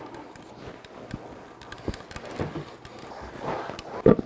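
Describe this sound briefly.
Sofa cushions being put onto a slipcovered sofa: soft fabric rustling and shuffling.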